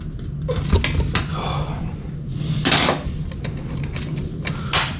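Metal clinks and knocks of hand tools and truck brake parts being handled, with a sharp clank about three seconds in and another near the end, over a steady low hum.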